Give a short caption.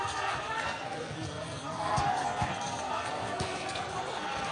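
Volleyball play in a big hall: players shouting calls over a babble of voices from the surrounding courts, with repeated sharp slaps and thuds of volleyballs being hit and bouncing on the court.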